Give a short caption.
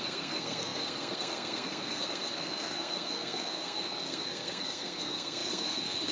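Very large belt-driven smoke exhaust fans running steadily: a constant rush of air over a low hum, with a thin, steady high whine.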